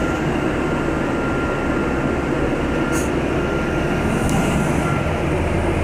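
Steady engine and road rumble heard from inside a double-decker bus as it drives, with a faint thin steady whine that stops about four and a half seconds in and two brief clicks midway.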